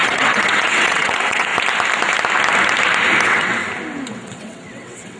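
Audience applauding, dying away from about three and a half seconds in.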